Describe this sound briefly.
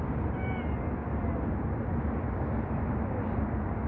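Cat meowing.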